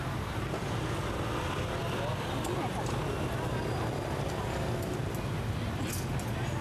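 Busy street-side background: a steady hum of road traffic with indistinct voices of people around, and a few faint clicks.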